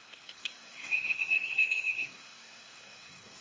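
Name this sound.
whistle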